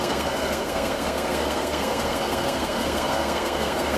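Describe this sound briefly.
Train's diesel engine idling: a steady running sound with a fast, even low throb.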